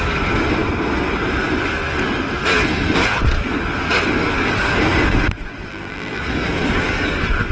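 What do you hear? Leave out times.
Yamaha YZ250 two-stroke single-cylinder engine under riding, revving up and down over and over as the rider works the throttle through the gears.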